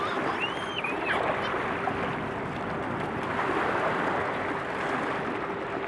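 Small waves washing up the sand and water swishing around wading children's legs, a steady rushing sound. A couple of brief high children's calls rise above it, one about half a second in and one near the end, over a faint steady hum.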